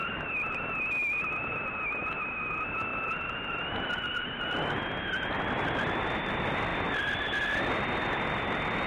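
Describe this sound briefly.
A click.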